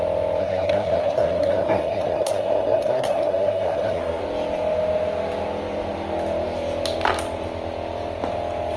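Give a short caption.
Cosmos 16-inch wall fan running: a steady electric-motor hum made of several held tones.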